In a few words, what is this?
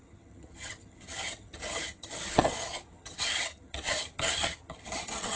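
scraper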